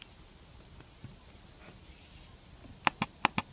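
Near quiet for about three seconds, then a quick run of about six sharp clicks from a finger pressing and tapping a MacBook Pro laptop trackpad.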